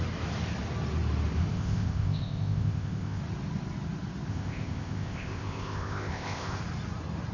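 Steady low rumble of a motor vehicle engine, strongest about a half to two and a half seconds in.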